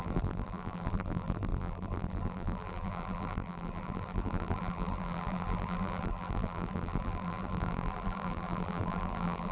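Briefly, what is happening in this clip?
Wind buffeting a bike-mounted action camera's microphone on a road bike riding at about 25 mph, with tyre and road rush: a steady, loud, low-heavy rumble.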